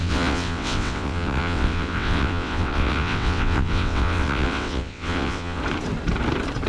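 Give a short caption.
Mountain bike riding fast down a dirt and rock trail: a steady rumble of tyres and bike over the rough ground, with wind buffeting the microphone.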